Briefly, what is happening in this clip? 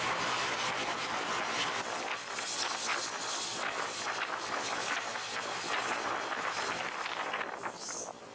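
Diesel railcar running through a tunnel: a loud, steady rush of wheels on rail and air in the confined bore, with a low steady engine hum underneath.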